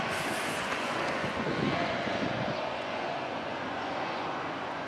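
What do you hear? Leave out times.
Steady drone of a Komatsu material handler's diesel engine and hydraulics as its grapple boom swings beside gondola cars, with a faint steady whine over the engine.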